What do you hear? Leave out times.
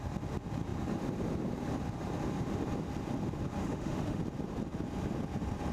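2014 Honda CBR500 motorcycle riding at a steady road speed: wind noise rushing over the microphone, with the engine's steady drone beneath it.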